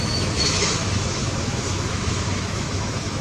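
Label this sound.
background noise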